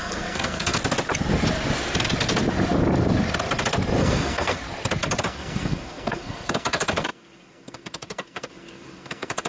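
Claw hammer driving nails into the timber roof boards, in quick bursts of several strikes each. A low rumble runs underneath and cuts off suddenly about seven seconds in.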